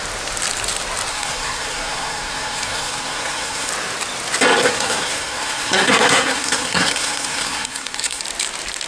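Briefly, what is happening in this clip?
Plastic biscuit wrappers being torn open and crinkled, with Oreo biscuits dropping and clattering into a steel bowl in irregular bursts.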